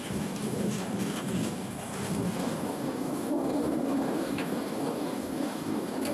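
Thunder rumbling over steady rain, with a fresh roll of thunder swelling about three and a half seconds in and dying away slowly. Scattered raindrop ticks sound through the rain.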